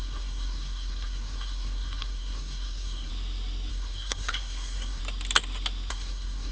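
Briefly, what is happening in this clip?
Steady low drone of the 6.7-litre Power Stroke V8 turbo-diesel idling, heard from inside the cab.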